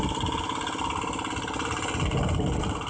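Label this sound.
hand tractor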